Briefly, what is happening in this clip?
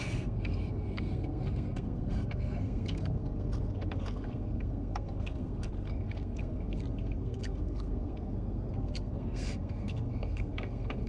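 Chewing and mouth sounds with many small clicks and taps of chopsticks against a plastic bowl, over a steady low vehicle rumble.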